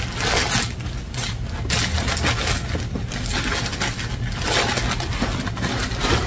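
White tissue paper packing inside a new leather tote crinkling and rustling in quiet, irregular bursts as it is handled.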